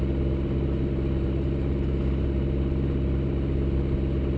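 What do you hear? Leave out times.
Evektor SportStar light sport aircraft's Rotax 912 flat-four engine and propeller running steadily at low taxi power, an even drone.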